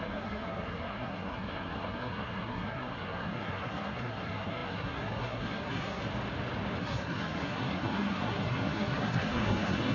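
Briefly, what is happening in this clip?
A 2TE116 twin-section diesel locomotive approaching with a freight train: a steady diesel engine rumble and rail noise growing louder as it nears.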